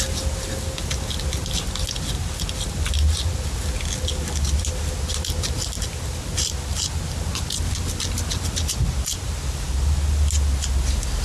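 Fine-toothed plastic edge comb scratching across the scalp between braids, scraping up dandruff flakes: a run of quick, faint, irregular scratchy strokes.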